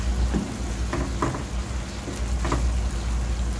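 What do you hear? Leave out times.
Cuttlefish and prawns sizzling in their sauce in a pan while a wooden spatula stirs them, with a few short scrapes and clicks of the spatula against the pan.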